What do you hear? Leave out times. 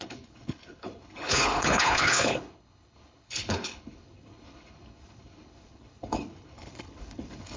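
Slide hammer pulling a front wheel hub out of an aluminum steering knuckle.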